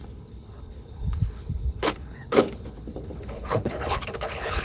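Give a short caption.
Two sharp clicks as plastic party cups are set down and stacked.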